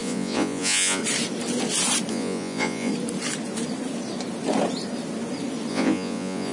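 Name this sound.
bricks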